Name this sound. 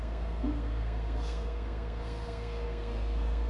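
tow truck engine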